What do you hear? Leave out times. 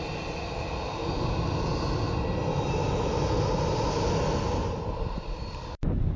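McDonnell Douglas MD-88 jetliner's rear-mounted JT8D turbofans running at taxi power: a steady rumble with a faint high whine.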